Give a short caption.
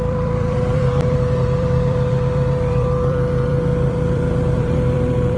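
Christy 9205 FC hovercraft running at speed over the sea, its thrust and lift engines making a loud, steady drone with a strong constant whine, heard from inside the cabin.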